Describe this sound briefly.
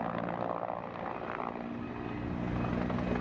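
Bell 412 helicopter flying overhead, its rotors and twin turbine engines running steadily.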